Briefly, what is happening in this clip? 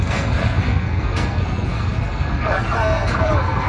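Double-stack intermodal container train rolling past.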